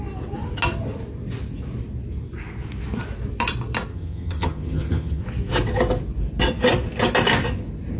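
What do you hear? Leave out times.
Hand wrenches clinking on a steel bicycle's handlebar and stem clamp bolts.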